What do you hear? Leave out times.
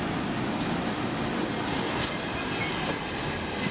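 Freight train passing close by.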